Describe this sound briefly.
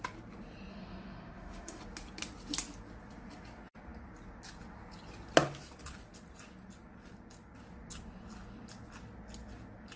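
Pringles potato crisp being bitten and chewed close to the microphone: scattered sharp crunches and small crackles.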